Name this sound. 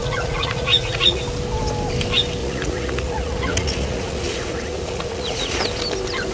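bird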